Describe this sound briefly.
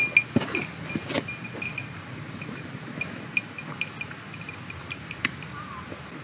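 Small metal fittings jingling and clinking as camping gear is handled, with a few light knocks.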